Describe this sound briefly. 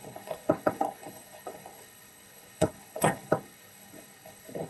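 Small metal clicks and taps from the internal parts of a Glutz tubular-frame mortise lock being handled and fitted into the lock case by hand. They come irregularly.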